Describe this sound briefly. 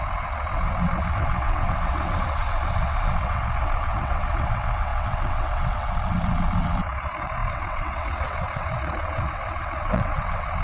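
Steady heavy diesel engine noise of trucks and earthmoving machinery at work.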